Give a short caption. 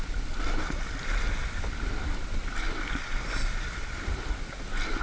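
Rowing eight under way at a rate of 28 strokes a minute, heard from the cox's seat.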